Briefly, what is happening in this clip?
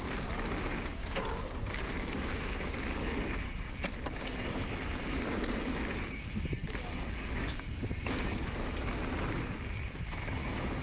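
Specialized Stumpjumper Evo mountain bike running fast down a dirt trail: steady wind rumble on the action camera's microphone with tyre noise and the bike rattling and knocking over bumps.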